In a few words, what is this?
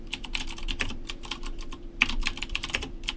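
keyboard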